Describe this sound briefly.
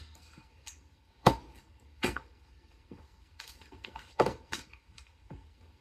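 Firewood being split by hand with an axe.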